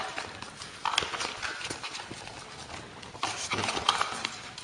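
Paper leaflets and the cardboard box insert being handled: rustling of paper with scattered light taps and clicks, louder rustling about a second in and again after three and a half seconds.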